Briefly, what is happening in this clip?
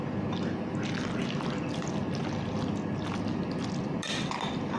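Metal spoon stirring creamy macaroni salad in a glass bowl: a wet squishing, with repeated sharp clinks of the spoon against the glass at irregular moments, over a steady low hum.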